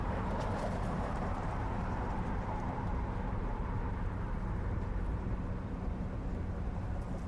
Серпуховская Застава, Москва, Россия - Sitting at a tram station
Sitting at a tram station and waiting for the tram home. Church bells can be heard as well as cars passing by and some iron screach. Finally my tram comes.